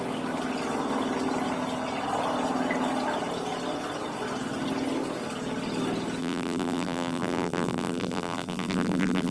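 Domestic cat purring continuously as it is brushed, a low pulsing buzz that swells and fades with each breath.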